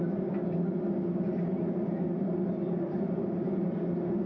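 Steady drone of an Airbus airliner's jet engines and rushing air, heard inside the passenger cabin.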